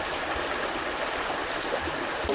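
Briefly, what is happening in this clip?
Steady rushing of a stream over rocks.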